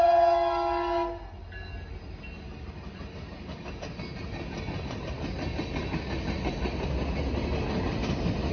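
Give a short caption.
A Leslie RS5T five-chime horn on a Norfolk Southern EMD SD60E locomotive sounds a loud multi-note chord for the grade crossing.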